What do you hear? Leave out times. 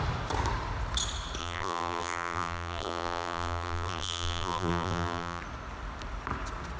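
Tennis rally.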